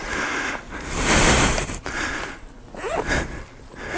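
Heavy breathing, swelling and fading in long breaths about every second and a half.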